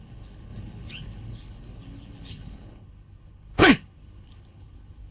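A single short, loud vocal burst from a person about four seconds in, falling in pitch, over faint bird chirps.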